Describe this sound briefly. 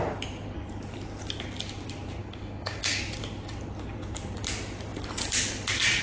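Boiled crab and crawfish shells being cracked and snapped apart by hand: a few sharp cracks.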